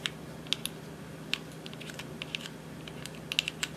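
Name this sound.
slime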